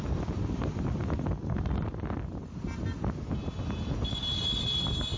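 Wind buffeting the microphone over a motorcycle's engine while riding. About three and a half seconds in, a vehicle horn sounds as a steady high-pitched tone held for over two seconds.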